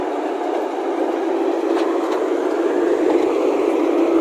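JCB backhoe loader's diesel engine running under load as its front bucket pushes broken asphalt, a steady mechanical drone with a hum that grows louder about three seconds in, and a few clicks of rubble.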